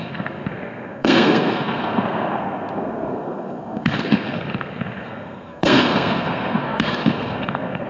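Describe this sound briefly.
Red Giant consumer fireworks cake (item 1403025) firing shot after shot.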